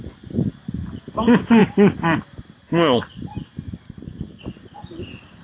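A few short bursts of speech: a quick run of syllables about one and a half seconds in and one more a second later, over an irregular low rumble.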